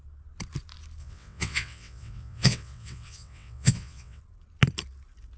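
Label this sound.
strikes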